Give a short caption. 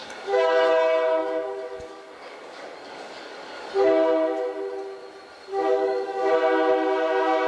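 Diesel locomotive horn on a CSX freight train sounding four blasts.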